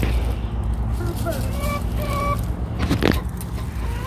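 Chickens clucking faintly, with a few drawn-out calls in the middle, over rustling of dry brush; one sharp snap of dry twigs about three seconds in is the loudest sound.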